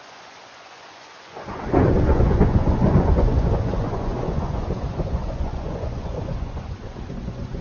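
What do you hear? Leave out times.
Thunderstorm: steady light rain.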